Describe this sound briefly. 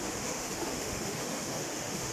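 River water rushing and splashing over boulders in small cascades, a steady, even rush.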